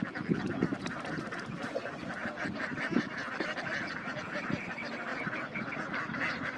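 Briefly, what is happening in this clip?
A large flock of domestic ducks quacking, many calls overlapping into a continuous chatter.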